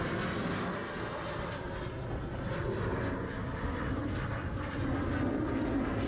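Airplane flying overhead, a loud, steady engine drone that grows stronger in the second half.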